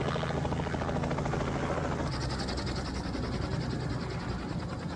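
Helicopter flying close: a loud, rapid rotor chop over a steady low engine drone, joined by a high steady whine about two seconds in.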